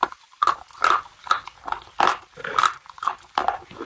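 Close-miked crunching as a person bites into and chews hard, dry white sticks, with crisp crunches coming about two or three times a second.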